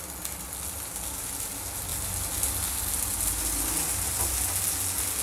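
Navadhanya dosa batter sizzling on a hot tawa with oil just drizzled over it: a steady, rain-like hiss that grows louder about one and a half seconds in.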